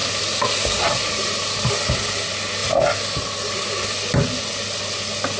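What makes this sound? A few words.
frying pan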